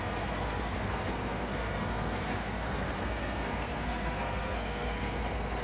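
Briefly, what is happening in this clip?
A freight train moving through a rail yard.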